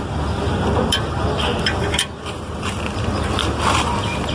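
Small sharp metallic clicks and taps, a handful of them spaced irregularly, as thrust washers are handled and seated against the crankshaft in a Caterpillar 3204 engine block. They sit over a steady low background noise.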